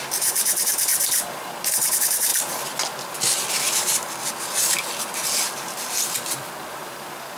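Cotton pad rubbed over the steel jaw of an adjustable wrench, a dry scratchy rubbing. It starts with two quick runs of brisk back-and-forth strokes, about ten a second, then slows to irregular wipes that stop a little over five and a half seconds in.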